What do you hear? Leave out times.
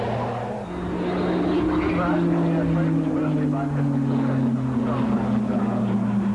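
Propeller aircraft piston engines droning in flight.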